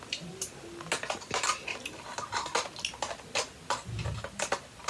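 Plastic claw hair clips and their packaging being handled: a scatter of irregular light clicks and taps, with a sharper click just before the end.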